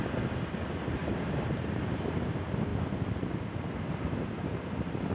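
Wind buffeting the microphone of a motorcycle riding at speed, a steady low-heavy rush that covers the engine and road noise.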